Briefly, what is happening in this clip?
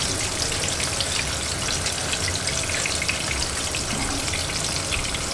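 Whole snapper sizzling as it shallow-fries in hot oil in a frying pan.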